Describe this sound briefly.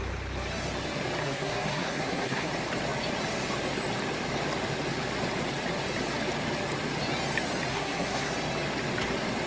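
Steady rushing noise.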